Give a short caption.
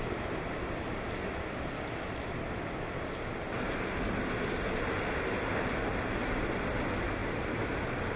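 Typhoon eyewall wind and driving rain, a steady loud rush with wind buffeting the microphone.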